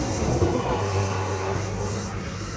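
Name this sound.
vehicle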